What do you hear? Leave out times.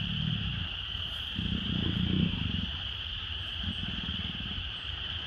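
Loud, steady chorus of tree frogs, a continuous high-pitched trilling.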